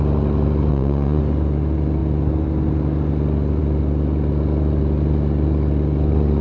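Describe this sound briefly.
Loud diesel engine of a Western Star truck heard through its vertical exhaust stack, running steadily.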